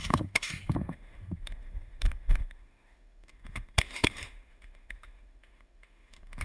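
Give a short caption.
Cowboy action match shooting.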